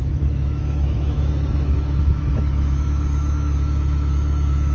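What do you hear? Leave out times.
Ferrari 360 Spider's 3.6-litre V8 idling steadily, with a sharp knock late on.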